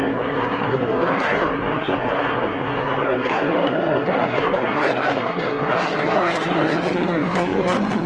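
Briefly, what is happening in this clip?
F-22 Raptor fighter jet's engines, loud and steady with a crackling edge, as the jet flies a display pass.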